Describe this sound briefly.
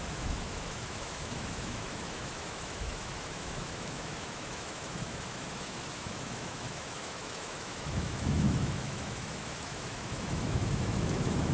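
Steady rain with rolling thunder.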